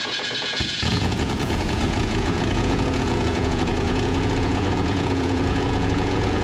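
Viking 195 Turbo geared, liquid-cooled aircraft engine: a click, then the starter cranks for about a second before the engine catches and settles into steady running. This is the engine's first successful start.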